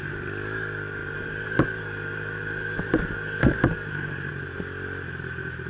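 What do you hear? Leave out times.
Dirt bike engine running on a trail ride, its pitch rising and falling with the throttle, under a steady high whine.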